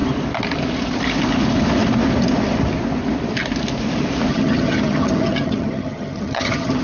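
Small waves washing steadily on a pebble shore, with a handful of sharp clicks as steamed mussel shells knock against the pan and tongs while they are lifted out; the loudest click comes near the end.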